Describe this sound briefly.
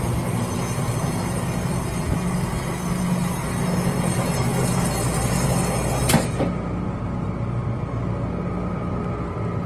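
Stokes 328-1 45-station rotary tablet press running with a steady mechanical hum.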